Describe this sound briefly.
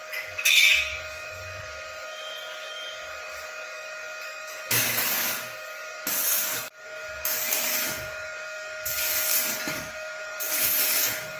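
Stick welding with an E6013 rod on steel angle bar.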